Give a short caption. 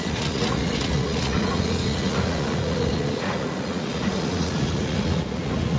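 Train rolling along the track: a steady rumble of wheels on rails.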